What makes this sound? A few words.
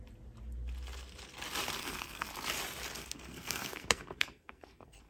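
plastic bag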